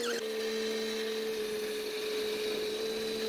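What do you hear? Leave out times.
Small hire motorboat's motor running with a steady whine.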